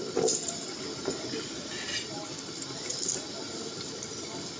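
A handful of short metallic clinks from cookware, spaced irregularly over the first three and a half seconds, the first the loudest, over a faint steady hiss.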